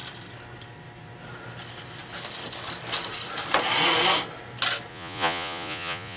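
Racket string being pulled through the frame's grommets on a stringing machine: short hissing slides of string, the longest about three seconds in, with a few sharp clicks of handling.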